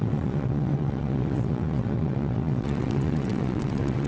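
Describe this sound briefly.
Steady low cabin noise of a Boeing 777-300ER in flight, the constant rumble of engines and airflow through the fuselage.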